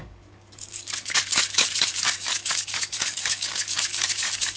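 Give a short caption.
Kitchen knife on a wooden cutting board: scattered single knocks and clinks of knife and food on the board.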